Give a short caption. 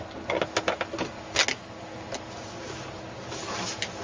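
Handling noise of a DVD player's sheet-metal case being turned over and worked on with a screwdriver.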